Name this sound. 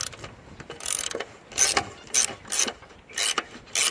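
ratchet wrench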